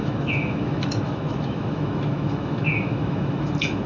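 A mouthful of fried cauliflower pakoda being chewed, with a few sharp mouth clicks over a steady low hum.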